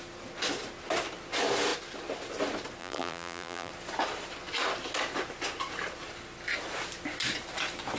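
Scattered clicks, knocks and rustles of small objects being handled while someone fetches a battery, irregular and unrhythmic; the sharpest click comes about three seconds in.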